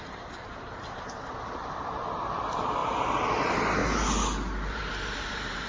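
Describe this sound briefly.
A car driving past on the paved road.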